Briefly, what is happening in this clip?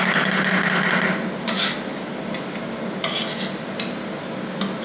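Two steel spatulas chopping and scraping on a stainless steel ice cream cold plate, working chocolate and hazelnut pieces into the frozen ice cream base.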